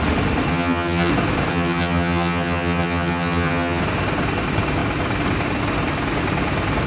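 Small excavator's diesel engine running steadily while the machine works, a low, even engine sound with no sharp knocks.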